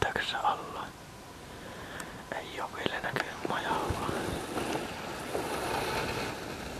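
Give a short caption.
Hushed whispered talk, breathy and broken into short phrases.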